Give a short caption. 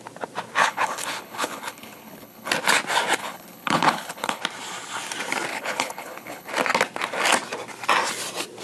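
Small cardboard box being handled and cut open with a knife: irregular scraping, tearing and rustling of cardboard.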